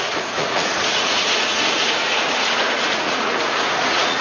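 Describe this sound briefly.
Steam-powered sawmill running: steady mechanical clatter and hiss from the steam engine and mill machinery.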